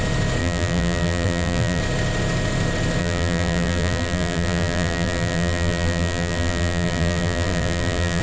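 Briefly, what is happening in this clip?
Steady drone of a helicopter's engine and rotors heard from inside the aircraft, with several steady whining tones over a low rumble that does not change.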